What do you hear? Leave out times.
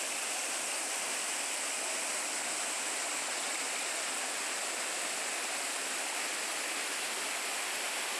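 Salgado River water rushing steadily over rock ledges and through narrow rock channels in small cascades: an even, unbroken rush, mostly high in pitch.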